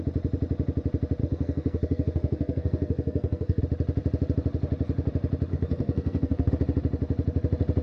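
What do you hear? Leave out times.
Motorcycle engine running at a steady speed.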